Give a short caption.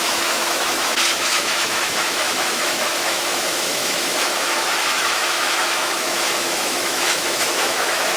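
High-velocity pet dryer blowing a steady rush of air through its hose nozzle, blowing out a heavily shedding double coat.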